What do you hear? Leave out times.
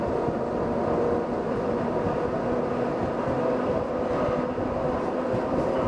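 Train running on the rails, heard from a carriage window: a steady rumble and wheel clatter.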